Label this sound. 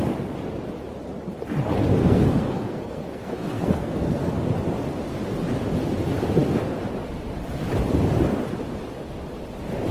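floodwater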